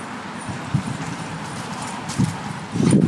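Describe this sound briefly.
Irregular runs of low thuds from footsteps on grass and dry fallen leaves, with light rustling of the leaves between them.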